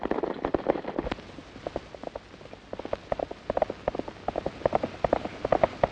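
Galloping horses' hoofbeats: a thick clatter of many hooves at first, then after about a second and a half a single horse's quicker, more even beat that grows louder as it comes closer.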